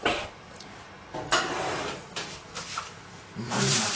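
Oven baking tray pulled out on its metal telescopic rails: a few knocks and a sliding scrape, loudest near the end.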